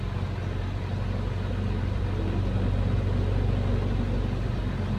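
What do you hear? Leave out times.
Caterpillar excavator's diesel engine running steadily as the hydraulic arm and bucket level sand, heard from inside the cab.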